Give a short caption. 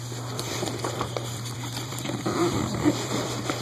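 Light rustling and scattered small clicks and taps over a steady low hum.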